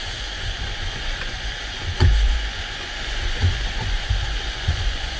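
Whitewater rapids rushing steadily around a raft, with a few low thumps, the loudest about two seconds in.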